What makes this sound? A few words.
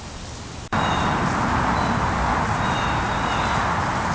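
outdoor ambience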